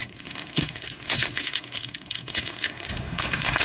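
Card box and plastic sleeve of a pack of Stalogy sticky notes being opened and handled: scattered crackles and crinkles of paper and plastic at irregular moments, the sharpest right at the start.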